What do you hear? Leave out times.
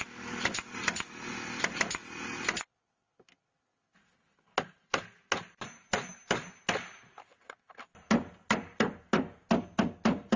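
Nails being driven into wooden boards.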